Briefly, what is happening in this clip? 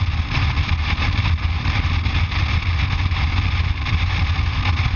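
Motorcycle cruising at highway speed, heard from a camera on its handlebars: a steady low engine rumble mixed with wind and road noise, without any change in speed.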